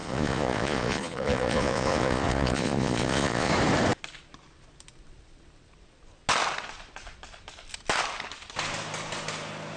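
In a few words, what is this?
gunshot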